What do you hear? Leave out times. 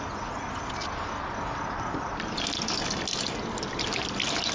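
A single knock.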